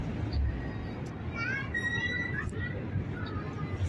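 Distant children's high-pitched voices calling out in a playground, the calls bunched about halfway through, over a low background rumble.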